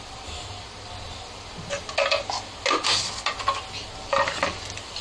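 A few sharp clicks and taps of kitchenware as black pepper is added to raw eggs in a bowl, some with a short ringing; the loudest knock comes about three seconds in.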